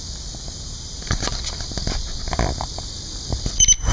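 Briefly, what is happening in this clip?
Steady, high-pitched chorus of insects in the trees, unbroken throughout.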